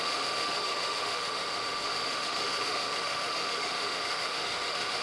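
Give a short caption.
Cylinder boring bar running, cutting a cylinder bore in a Chevy small-block V8 block: a steady machine sound holding a few high, even tones.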